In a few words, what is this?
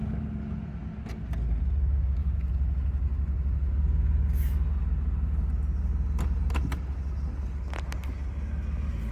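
car engine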